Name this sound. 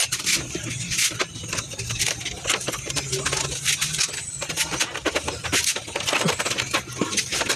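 hand tools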